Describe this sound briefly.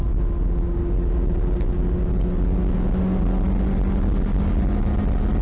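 Ferrari F355 Challenge's 3.5-litre V8 at racing speed, heard from inside the cabin over steady wind and road rumble.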